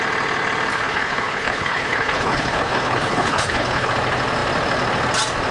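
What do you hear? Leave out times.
Fire engine's diesel engine idling steadily.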